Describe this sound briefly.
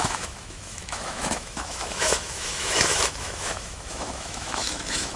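Boots crunching and shuffling on packed snow, with irregular rustles and scrapes of a winter jacket and gear being handled.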